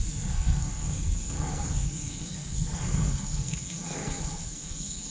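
Outdoor ambience: a fluttering low rumble of wind on the microphone, with a steady high-pitched drone and a few faint soft rustles.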